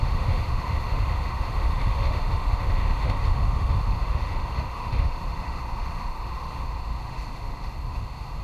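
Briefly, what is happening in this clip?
Motorcycle riding along, its engine running steadily under a heavy low rumble of wind on the microphone.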